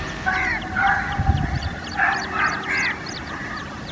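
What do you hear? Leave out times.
Crows cawing repeatedly over a low steady rumble.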